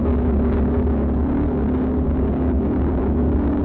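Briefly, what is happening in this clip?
Bicycle ride on an asphalt path heard through the camera's microphone: loud, steady wind and rolling noise with a steady droning hum throughout.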